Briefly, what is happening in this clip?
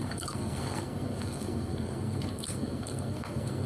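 A person chewing dried, shredded fish snack strips.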